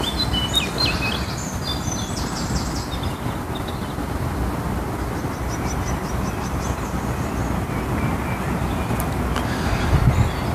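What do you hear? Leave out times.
Small birds chirping over a steady outdoor background hiss.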